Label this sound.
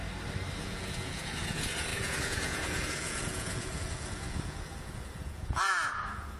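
crow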